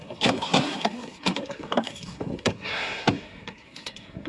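Knocks, clicks and rustling from handling a yacht's mainsheet, rigging and loose mainsail cloth, with a short hissing rustle a little after two and a half seconds in.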